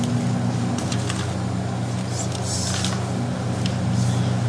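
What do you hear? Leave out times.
Steady low hum, with faint papery rustles and light taps as raw sambusa pastries are picked up and laid on a wooden tray.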